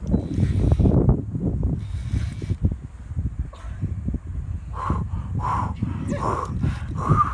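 Wind buffeting the microphone in a steady low rumble, with four short calls close together near the end.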